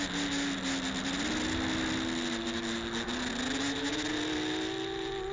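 Quadcopter's EMAX Eco 2306 1700 KV brushless motors spinning the props in flight, a buzzing whine whose pitch sags for a couple of seconds, then climbs steadily as throttle comes up. Steady high electrical whine and crackling hiss sit over it.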